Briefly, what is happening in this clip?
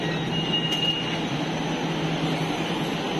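Metro train's door warning sounding as two long high beeps over the rumble of the train.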